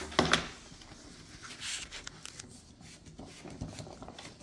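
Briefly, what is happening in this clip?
A few faint plastic knocks as a hose is fitted into a toy Henry vacuum cleaner.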